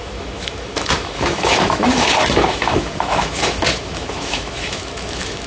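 A small cardboard box of chewy fruit candy being opened by hand: a run of crinkles, scratches and sharp clicks, loudest about two seconds in, dying down after about four seconds.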